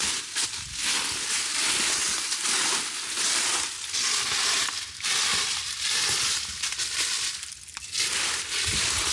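Irregular crunching and rustling close to the microphone, from dry leaf litter and a camouflage jacket moving against the handheld camera.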